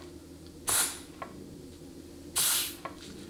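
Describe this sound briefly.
Compressed-air blow gun with a vacuum-hose tip fired in four short hissing blasts into the fourth-gear band apply passage of a 700R4 transmission case: a case air check of the band servo. A faint click follows each blast.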